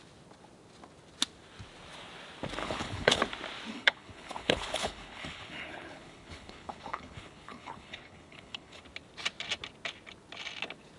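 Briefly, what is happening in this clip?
Irregular small metallic clicks and clatter of battery cables and clip connectors being handled and hooked up at a battery, with short bursts of rustling.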